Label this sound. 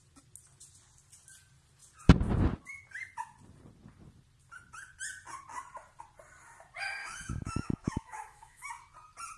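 puppy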